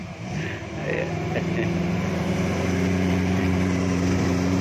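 An off-road 4x4's engine revving up about a second in and holding at steady high revs as it strains to push through deep mud.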